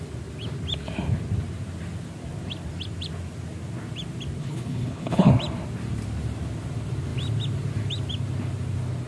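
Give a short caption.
A domestic duckling peeping over and over in short high cheeps while it is held in the hand.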